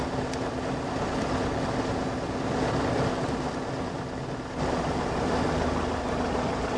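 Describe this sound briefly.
Single-engine light aircraft's piston engine and propeller heard from inside the cockpit. It runs at low taxiing power.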